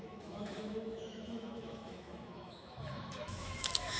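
A squash rally, faint: the hard ball knocks sharply off rackets and the court walls at irregular intervals, with two sharper hits just before the end.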